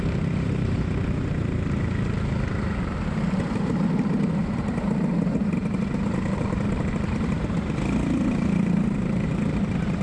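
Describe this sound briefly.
Racing kart engine running continuously, its revs rising and falling.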